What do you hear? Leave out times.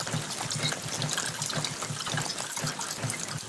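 Rainwater gushing and splashing steadily as runoff pours down a brick wall onto the alley pavement.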